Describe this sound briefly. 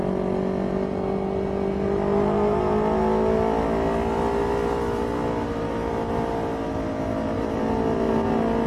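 Yamaha MT-25's 250 cc parallel-twin engine pulling steadily under acceleration, its pitch climbing slowly.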